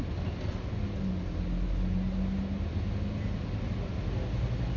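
Scania K230UB single-decker bus's rear-mounted five-cylinder diesel engine running steadily, heard from inside the passenger saloon as a constant low drone under the general running noise of the bus.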